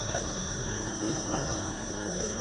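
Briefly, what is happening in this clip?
Steady, high-pitched insect chorus over a low, even rumble.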